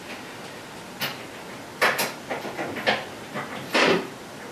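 A series of irregular sharp knocks and clicks, about seven in five seconds, the loudest about four seconds in.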